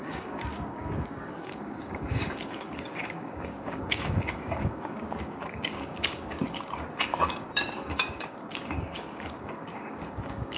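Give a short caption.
A person chewing and biting while eating fish head soup, with many small irregular clicks throughout.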